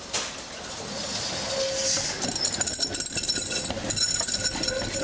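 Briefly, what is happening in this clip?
Old Konstal 105N tram rolling over a worn, rough set of points, a "rumble switch": wheels knocking and clattering over the switch with high squealing from the wheels.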